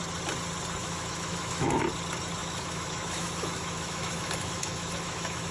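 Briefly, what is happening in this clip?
A steady low mechanical hum like an idling engine.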